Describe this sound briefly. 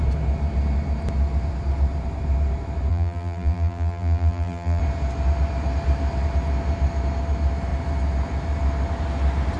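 Diesel-electric freight locomotives running at a standstill: a steady low rumble with a constant high whine over it.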